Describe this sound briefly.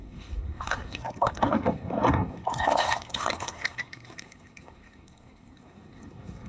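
Water splashing and dripping in a series of short bursts with quiet gaps between them, as small die-cast toy cars are moved through and lifted out of a shallow tub of water.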